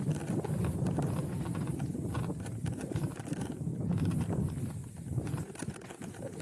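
Hardtail mountain bike descending a rocky dirt trail: tyres rolling over dirt and stones with a continuous rattle of quick clicks and knocks from the bike.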